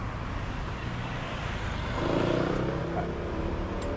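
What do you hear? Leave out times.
Street traffic noise with a motor vehicle passing close.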